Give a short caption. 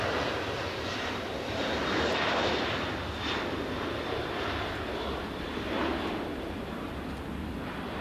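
Jet airliner taking off.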